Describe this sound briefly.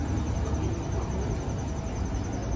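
Crickets chirping in a steady, evenly pulsed high trill, over a low background rumble.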